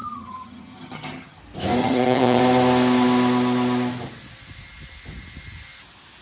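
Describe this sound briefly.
Cordless drill motor whining under load in bursts as it works into the carbon-fibre wing flap and hatch.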